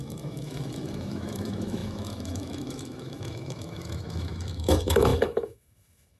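Die-cast Tomica toy car rolling down a wooden ramp, its small wheels making a steady low rumble on the wood, then a quick cluster of sharp clacks near the end as it drops and tumbles into a tray of foam.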